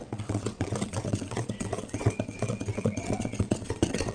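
Wire whisk beating thick cake batter by hand, its wires tapping and clicking fast and unevenly against the sides of the bowl.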